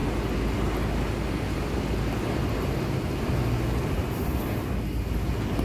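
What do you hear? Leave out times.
Traffic on a rain-soaked road heard from inside a moving vehicle: a steady rush of tyres, rain and engine rumble.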